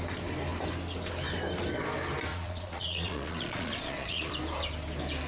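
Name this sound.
chicken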